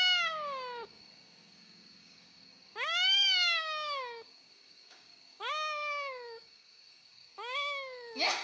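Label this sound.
cat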